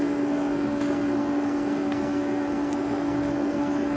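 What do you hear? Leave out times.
Electric air blower of a coal-fired smithy forge furnace running steadily, a constant hum over a rush of air, driving the coal fire to full flame. A few faint ticks sound over it.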